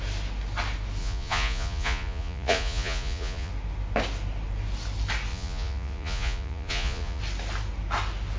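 Snakeskin cowboy boots crunching and grinding Ritz cracker crumbs against a tile floor: irregular crisp crunches, the loudest about two and a half and three and a half seconds in.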